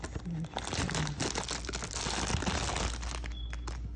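Clear plastic packaging crinkling and crackling as it is handled and pulled open, in irregular crackles that thin out toward the end.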